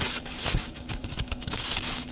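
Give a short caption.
A small paper booklet being handled, its paper rustling in short, irregular bursts with a few sharp clicks.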